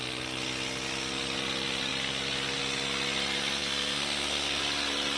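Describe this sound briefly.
Diesel tractor engines of a Swaraj 855 and a Sonalika held at full throttle under heavy load, pulling against each other in a tractor tug-of-war. A loud, steady drone that creeps slowly up in pitch as the engines strain.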